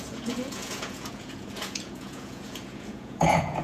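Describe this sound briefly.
Stemmed wine glasses clinking and knocking on a kitchen countertop as they are handled and set down.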